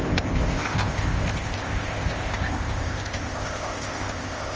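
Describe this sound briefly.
River current rushing over a riffle around a drifting kayak, with wind buffeting the microphone in a steady low rumble.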